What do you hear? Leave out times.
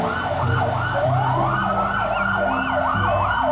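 Fire engine sirens.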